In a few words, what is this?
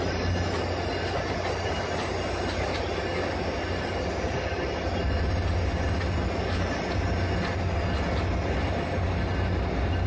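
diesel locomotive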